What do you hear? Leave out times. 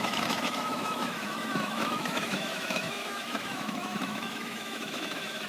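Motor of a child's small ride-on quad (ATV) running as it drives through snow, with a whine that wavers up and down in pitch.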